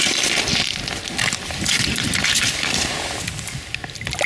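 Irregular crunching, scuffing and sharp clicks on snow-covered ice from movement and handling around an ice-fishing hole, with a louder knock about one and a half seconds in and another near the end.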